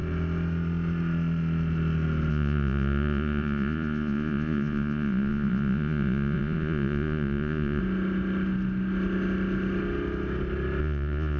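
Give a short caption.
Motorcycle engine running at road speed, its pitch rising and falling in smooth sweeps as the throttle opens and closes through the bends.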